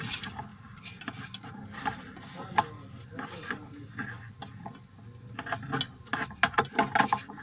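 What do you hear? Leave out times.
Irregular clicks, taps and rubbing as hands handle a small glass fridge bulb and the refrigerator's plastic light cover, in several clusters, over a low steady hum.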